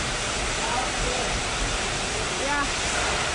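Pretty loud, steady din of candy-factory production machinery on the factory floor: an even wash of noise with no distinct beats or strokes.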